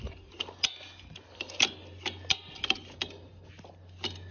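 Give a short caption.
Ratchet of a hand-operated fence wire stretcher clicking as its handle is pumped along the toothed bar, tensioning a strand of barbed wire.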